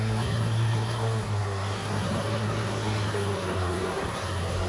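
Semi log truck's diesel engine working hard under load as it drags a truck-pull weight-transfer sled, a steady low drone that dips slightly in pitch about three and a half seconds in.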